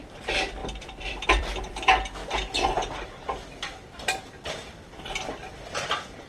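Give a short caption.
Irregular metallic clinks, clatters and rattles of hand tools and metal fittings being worked in a car's engine bay, with a few sharper knocks.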